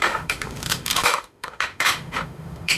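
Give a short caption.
Velcro joins on plastic toy fruit tearing apart in a series of short rasping rips, with the plastic pieces clicking and knocking between them.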